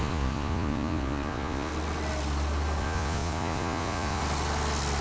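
Diesel engine of a Hyundai Robex 2900LC-3 crawler excavator running steadily while it works, a loud low hum with a tone rising briefly in the first second or so.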